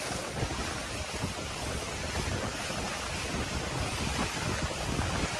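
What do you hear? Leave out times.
Rush of water along the hull of a Melges 24 sailboat sailing fast downwind, under steady wind buffeting on the microphone.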